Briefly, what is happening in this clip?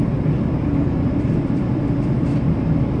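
Model train running along the track, heard from the camera car it carries: a steady low running noise with a faint hum and a few faint clicks.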